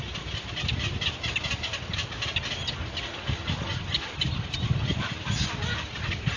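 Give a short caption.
Black-crowned night heron nestlings making rapid clicking, chattering begging calls while being fed, over a steady low rumble.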